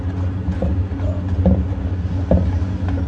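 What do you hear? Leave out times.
A black spatula stirring tomato masala in a clay handi, with scattered knocks and scrapes against the clay pot.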